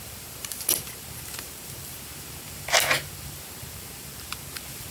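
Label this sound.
slime add-ins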